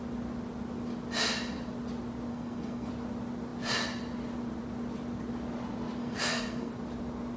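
A woman's short, sharp breaths, three of them about two and a half seconds apart, one with each dumbbell deadlift repetition, over a faint steady hum.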